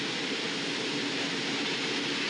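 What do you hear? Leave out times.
Steady roar of the gas-fired glory holes and furnace of a hot-glass studio running, with a low hum under it and brief hissing rises a few times.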